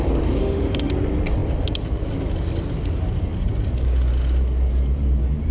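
Road traffic: cars running close by, with a steady low rumble that grows heavier over the second half, and a few sharp clicks about a second in and again near the end.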